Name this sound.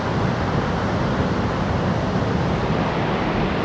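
waterfall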